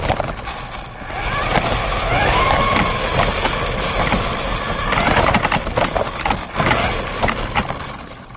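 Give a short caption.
RC car driving, heard from a camera mounted on the car: its motor whines, rising and falling in pitch with the throttle, over the rumble and scrape of the wheels and chassis on the ground.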